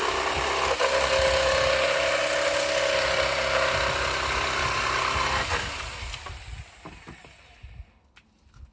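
Electric jigsaw cutting plywood, running steadily, then switched off about five and a half seconds in and winding down.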